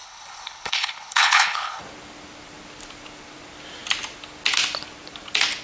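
Computer keyboard typing: a handful of separate keystrokes in small groups with pauses between, as text is entered in a terminal text editor.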